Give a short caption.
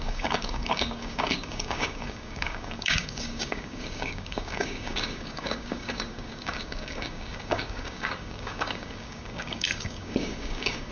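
Close-miked chewing of sauce-dipped fried fish (fish fry): a steady run of small crunches and wet mouth clicks.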